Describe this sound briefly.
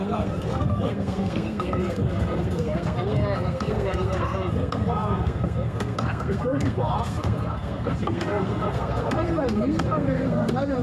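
A knife and cleaver chopping cobia fillets into pieces on a wooden chopping block, with repeated short knocks of the blade into the wood. Steady chatter of voices runs underneath.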